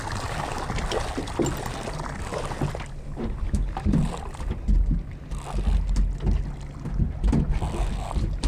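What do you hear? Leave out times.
Water slapping and lapping against the hull of a drifting fishing boat, with wind on the microphone and scattered sharp clicks.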